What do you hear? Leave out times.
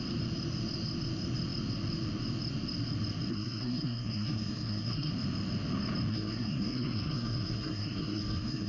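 Steady outdoor background noise picked up by the nest camera's microphone: a constant low rumble, like wind on the microphone, with a continuous high insect-like trill above it.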